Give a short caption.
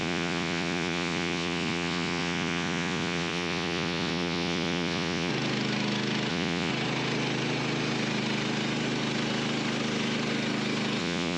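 Sawmill engine running steadily at a constant speed.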